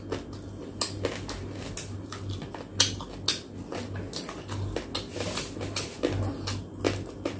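Close-up eating sounds of a person chewing roast pork leg (lechon pata) with an open mouth: irregular wet mouth clicks and smacks, with a few sharper clicks.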